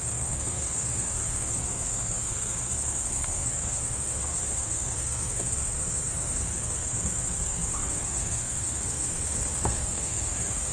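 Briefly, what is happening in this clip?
Crickets chirping in chorus: a steady, unbroken high-pitched trill.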